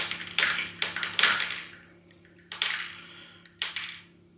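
Plastic airsoft BBs dropped one at a time through a tracer unit and landing in a small box: about six light clicks, each with a short rattle as the BB bounces. The clicks thin out toward the end.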